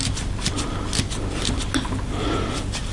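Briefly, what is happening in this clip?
Small metal clicks and taps of a 0BA socket being worked by hand on the bottom nuts of a diesel injection pump's governor housing.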